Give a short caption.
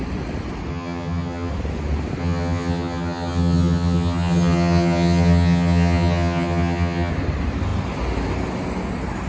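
Road traffic on the street beside the path.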